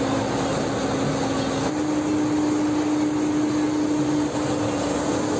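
Sakai single-drum road roller's diesel engine running loud and steady, with a steady hum that steps slightly higher in pitch about one and a half seconds in.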